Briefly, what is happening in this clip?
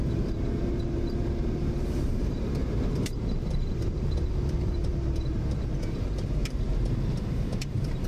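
Car driving, heard from inside the cabin: steady engine hum and tyre-and-road rumble, with a few light clicks.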